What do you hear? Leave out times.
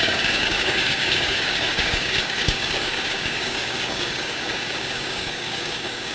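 Food processor grinding boiled, peeled almonds into coarse meal: a loud whirring.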